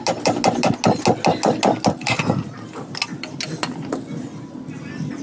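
Rapid, evenly spaced metallic clicks, about five a second, from a long screwdriver worked against the front wheel bearing in a motorcycle wheel hub. They stop about two seconds in.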